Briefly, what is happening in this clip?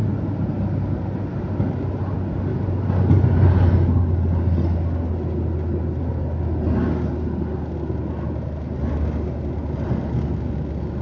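Car cabin road noise at highway speed: steady tyre rumble with an engine drone.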